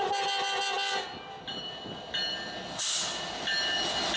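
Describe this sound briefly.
An EMD SD70ACe diesel locomotive's air horn sounding a series of blasts.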